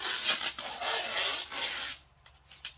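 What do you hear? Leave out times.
Green packing tape being peeled off a white styrofoam box.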